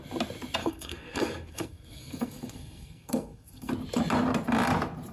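Irregular clicks, knocks and plastic crinkling from a cut-open plastic water bottle and a washing machine's small ribbed drain hose being handled. Near the end a louder, denser rustling sets in.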